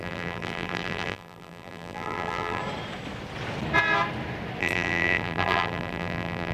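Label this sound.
traffic horns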